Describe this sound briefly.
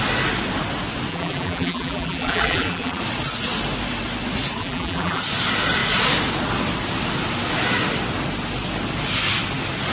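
EPE foam hot air laminating machine running with a steady hum.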